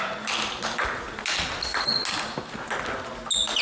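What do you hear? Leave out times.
Table tennis rally.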